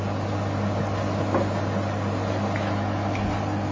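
Steady electric hum of a kitchen fan motor, with a faint tap about one and a half seconds in.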